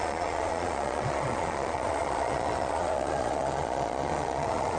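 Radio-controlled model trucks and construction machines running: a steady mechanical hum with a faint whine that wavers slightly in pitch.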